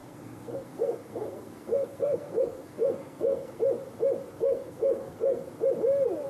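An owl hooting: a run of about a dozen short, evenly spaced hoots, roughly two or three a second, for about six seconds.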